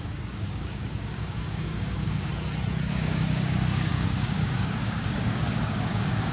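Low, steady rumble of a motor vehicle engine, growing louder from about two and a half seconds in.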